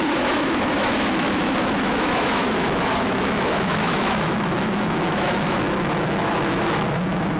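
Eurofighter Typhoon's twin Eurojet EJ200 turbofans running at high power during a low, gear-down display manoeuvre, a loud steady jet roar. The hiss in the roar falls away about four seconds in as the jet pitches away.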